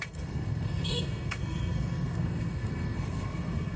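Street traffic: a steady low rumble of a running motor vehicle engine, with a brief horn toot a little under a second in. Two sharp clicks sit around the toot, the first of them the loudest sound.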